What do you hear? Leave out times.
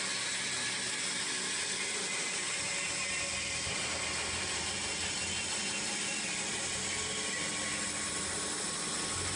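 Cosen CNC1212 curve band saw running, its blade cutting through a stack of wooden boards along a curve: a steady machine noise with sawing hiss.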